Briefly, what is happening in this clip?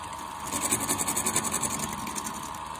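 Wood lathe running with a steady motor whine as a hand-held turning tool cuts into a spinning tree-stump vase blank, the scraping cutting noise swelling in several louder bursts.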